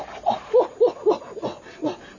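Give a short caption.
A person laughing in quick repeated bursts.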